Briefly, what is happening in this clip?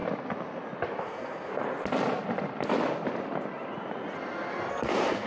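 Aerial fireworks shells bursting overhead: five sharp bangs at uneven intervals, each trailing off in an echoing tail, the last with the longest tail.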